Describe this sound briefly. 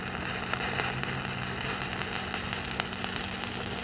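Stick (SMAW) welding arc crackling steadily as a weave fill bead is run vertically up a bevelled test plate, with a steady low hum beneath it.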